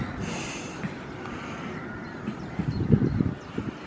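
A young goat sniffing close to the microphone, one short breathy sniff about half a second in, among irregular low thumps of wind buffeting the microphone.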